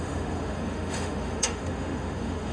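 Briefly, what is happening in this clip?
A vehicle engine running with a steady low rumble.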